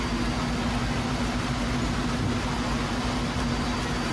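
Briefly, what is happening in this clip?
Steady mechanical hum with a constant low tone, broken by two short clicks.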